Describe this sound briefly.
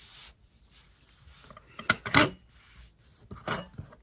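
Hands handling and smoothing a Tunisian crochet yarn swatch on a wooden tabletop: soft rubbing and brushing of yarn against the wood, with a few short taps.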